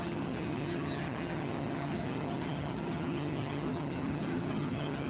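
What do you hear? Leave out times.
BriSCA F1 stock cars' V8 engines running as a pack circles the shale oval, a loud, steady engine noise with no let-up.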